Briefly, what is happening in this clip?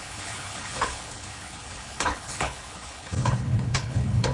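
Braised pork ribs sizzling in a hot stainless steel frying pan.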